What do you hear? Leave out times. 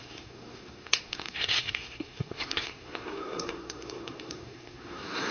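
MRE strawberry jam packet being torn open and handled.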